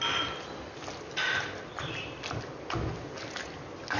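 Spatula stirring thick, wet chicken masala in a clay pot: a run of irregular scrapes and squelches, about seven strokes.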